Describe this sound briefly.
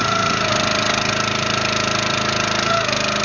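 Log splitter's small engine running steadily while firewood rounds are split, its note shifting a little a few times as the load changes.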